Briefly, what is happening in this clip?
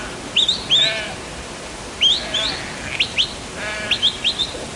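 Sheep bleating again and again, a flock calling as it is moved. Sharp, high whistled chirps that sweep up and down come often over the bleats and are the loudest sounds.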